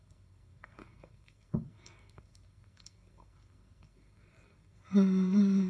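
A chihuahua chewing and nibbling at a blanket, with faint scattered clicks and a single knock about one and a half seconds in. About four and a half seconds in, a loud, steady hummed note comes in.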